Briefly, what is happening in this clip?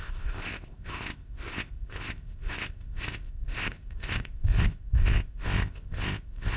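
Soft padded mesh-fabric pet cone (Elizabethan collar) being squeezed and rubbed by fingers close to the microphone, giving a crunchy rustle.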